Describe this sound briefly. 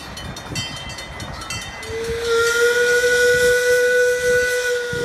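Miniature live-steam locomotive's steam whistle sounding for a grade crossing: two long, steady blasts with steam hiss.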